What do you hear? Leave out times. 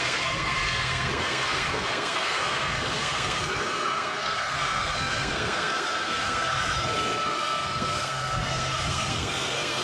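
Jet airliner's engines, loud and steady.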